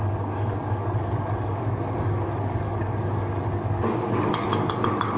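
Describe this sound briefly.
Meat grinder motor running with a steady hum.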